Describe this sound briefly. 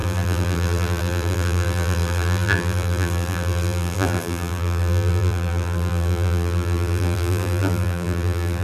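Komatsu PC210 hydraulic excavator's diesel engine running steadily under digging load, with sharp knocks now and then from the bucket and arm as it works the sand.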